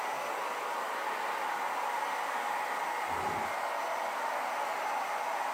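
Twister Salon Tech hand-held hair dryer running steadily, a continuous rush of air blowing on a wet dog. A brief low bump comes about halfway through.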